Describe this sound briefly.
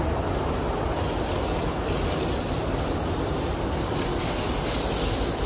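Steady mechanical drone of air-conditioning and ventilation units, an even rumble that holds level throughout.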